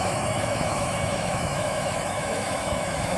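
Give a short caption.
Hot air rework gun blowing a steady rush of air onto a phone's cracked screen glass, heating it to soften the adhesive so the glass can be removed.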